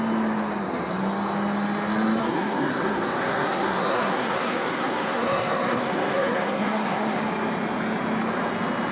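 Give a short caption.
Engine of a scratch-built fun-fly radio-controlled model plane droning in flight overhead.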